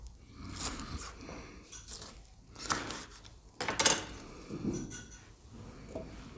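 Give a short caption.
Kitchen knife chopping a tomato on a wooden cutting board: several separate sharp knocks of the blade hitting the board, irregularly spaced.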